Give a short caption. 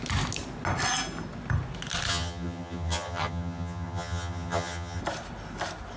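Kitchen knife slicing boiled eggs on a wooden cutting board: a steady series of short knocks as the blade meets the board, with a few longer scraping sounds in between.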